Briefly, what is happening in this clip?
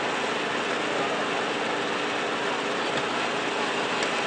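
Engine-driven hydraulic pump unit of a car-rescue set running steadily as it powers a hydraulic spreader forcing apart a car's doors.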